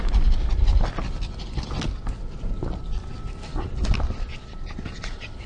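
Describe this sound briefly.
Dog panting, with scattered sharp footsteps on a stony trail.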